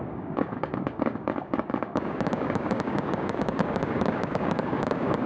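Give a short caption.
Fireworks display.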